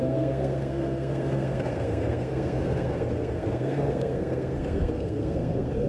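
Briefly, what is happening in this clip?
Snowmobile engine running at trail speed, heard close up from the rider's seat.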